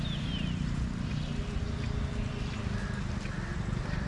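Steady rushing of a rain-swollen river with wind buffeting the microphone, a deep rumble under a hiss of water. A few short, high falling chirps come near the start.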